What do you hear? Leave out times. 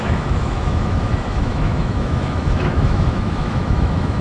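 Steady low rumble from the steam-powered laker Philip R. Clarke passing close by, with a faint steady hum above it.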